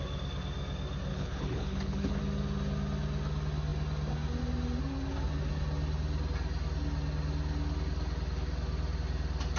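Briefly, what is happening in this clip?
Tow truck engine running while the truck stands still.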